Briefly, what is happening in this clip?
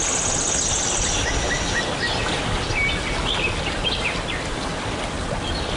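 Lakeside ambience: a steady wash of water lapping.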